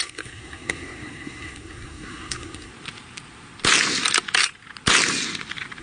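Two shots from a lever-action .22 rifle, a little over a second apart, about two-thirds of the way in. Sharp metallic clicks of the lever being worked come between the shots, and a single click comes near the start.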